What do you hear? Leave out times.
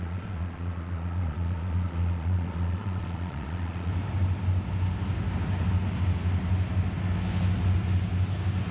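Norfolk Southern diesel locomotives drawing closer and passing with a deep, steady engine drone.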